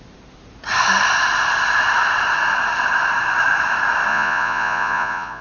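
A woman breathes out slowly and steadily through her lips, a hiss lasting almost five seconds that starts about half a second in and stops suddenly. It is a controlled long exhalation in a diaphragm-strengthening breathing exercise.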